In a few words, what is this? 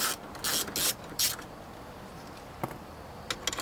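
ratchet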